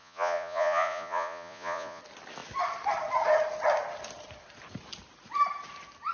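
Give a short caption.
Hunting dogs barking in fast volleys of several barks each, with short pauses between, as they bay a bear.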